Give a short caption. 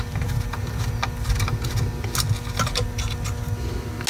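Scattered light clicks and taps of hands, small tools and parts on a G scale model locomotive's metal frame as its weights are taken out.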